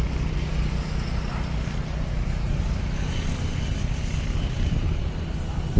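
Heavy lorry's diesel engine running with a steady low rumble.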